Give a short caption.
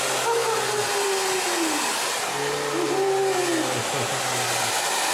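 Handheld hair dryer running, a steady rush of blown air with a low motor hum underneath.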